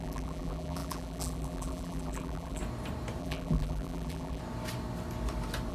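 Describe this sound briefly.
A kitten scuffling and pouncing after a feather wand toy on carpet and a cardboard scratcher.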